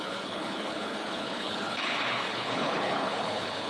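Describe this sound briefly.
TEUN Picker One container-unloading robot at work: a steady machine hum with three sharp knocks that ring on briefly in the hall.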